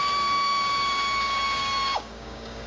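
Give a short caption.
Electric ratchet spinning out a 10 mm bolt.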